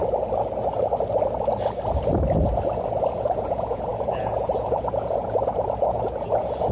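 Dry ice in water in a stainless steel bowl bubbling hard, a steady dense fizzing gurgle of many small pops. A deeper low gurgle rises about two and a half seconds in, and a low thump comes just before the end.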